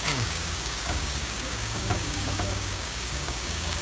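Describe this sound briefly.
Chicken burger patties sizzling on a stovetop griddle, with a metal spatula pressing them and clicking against the griddle a few times.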